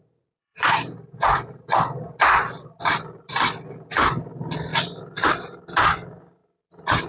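A run of sharp knocks, about two a second, with a short break about two-thirds of the way through, over a low hum.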